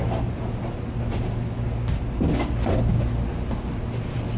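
Two short knocks about half a second apart, over a faint steady low hum.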